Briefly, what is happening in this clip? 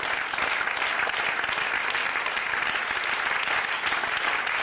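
Theatre audience applauding steadily at a curtain call.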